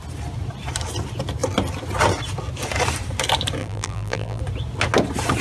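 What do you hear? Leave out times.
Scattered light clicks and knocks of hoses, clamps and fittings being handled and pushed into place while a car radiator's lines are connected.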